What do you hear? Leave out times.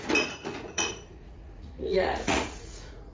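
Kitchenware clattering off-camera.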